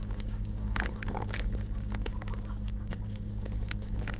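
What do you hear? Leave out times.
Hands crushing and squeezing crumbly reformed gym chalk and dried pink cornstarch: soft crunching and crackling, with a few sharper crunches, over a steady low hum.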